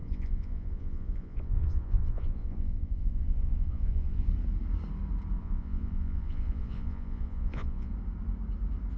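Fishing boat's engines running with a steady low rumble, with water and wind noise; a single sharp knock about seven and a half seconds in.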